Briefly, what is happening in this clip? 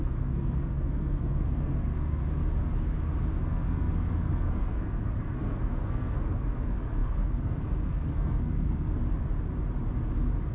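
Mazda ND Roadster (MX-5) driven with the top down, heard from the cabin: its four-cylinder engine running steadily under tyre and wind noise. The engine note shifts a few times as road speed changes.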